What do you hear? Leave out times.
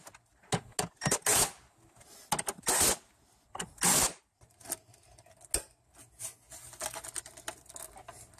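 Hand work on plastic and rubber parts under a car's hood: irregular sharp clicks and knocks with scraping and rubbing between them, as connectors, hoses and the air intake duct are handled and fitted.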